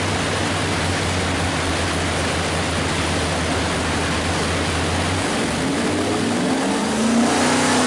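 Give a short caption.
383 cubic-inch small-block Chevrolet stroker V8 running on an engine dyno. It runs at a steady speed.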